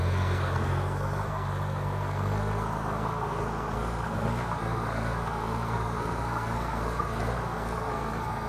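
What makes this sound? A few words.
tractor engine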